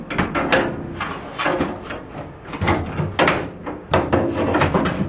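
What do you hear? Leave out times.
Sheet-metal body panel of a Cushman Meter Maid being lowered and worked into place on the frame.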